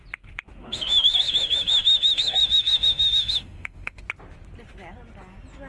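A loud, high warbling whistle, an evenly trilling tone that starts about half a second in and lasts a little under three seconds, with a few sharp clicks before and after it.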